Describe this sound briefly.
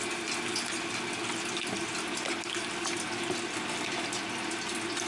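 Steady running water.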